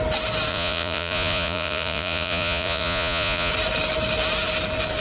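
Laser marking machine etching a textured black-coated aluminum instrument panel: over a steady hum, the laser starts firing about a third of half a second in with a loud high hiss, and sweeping whistles rise and fall as the beam traces the marking.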